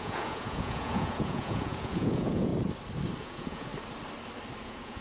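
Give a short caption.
Subaru Legacy Outback's EJ25 2.5-litre flat-four engine idling steadily.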